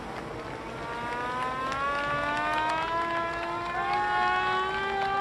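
Modified pulling tractor's engine with a pitched whine that rises slowly and steadily, growing louder as the revs build.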